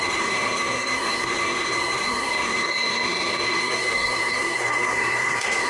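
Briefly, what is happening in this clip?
Bandsaw-blade sharpener's electric motor running with a faint, steady hum.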